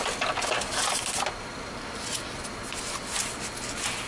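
Small clicks and scraping of plastic parts as the brush roll of a Rainbow E-Series power nozzle is pried out of its housing with a screwdriver, busiest in the first second and a half, then only a few faint clicks.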